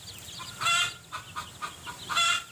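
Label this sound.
chicken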